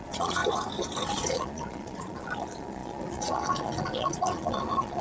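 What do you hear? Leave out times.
Water dripping and trickling from a PVC well-water filter tank during backwash, a small, weak flow.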